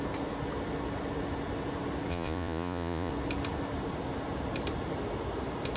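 A few faint, sharp clicks about a second apart, over a low steady hum: the CB radio's controls being clicked as its mode is changed to AM.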